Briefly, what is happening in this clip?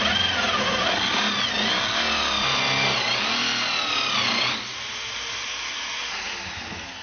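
Electric drill in a drill stand boring a flat-bottomed hole into a grey-faced board with a Forstner-type bit. A few knocks come first.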